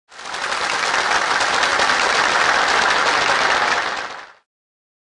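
Applause for about four seconds, fading in and out.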